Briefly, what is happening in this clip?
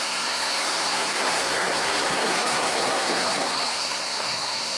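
Sea waves washing in among rocks.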